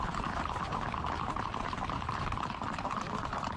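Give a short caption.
Hooves of a group of horses clip-clopping quickly and continuously as they ride along.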